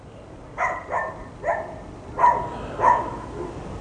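A dog barking: five short barks spread over about two and a half seconds.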